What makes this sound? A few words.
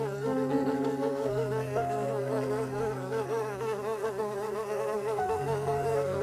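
honeybee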